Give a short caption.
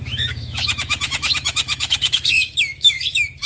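Javan myna singing a long, varied chatter.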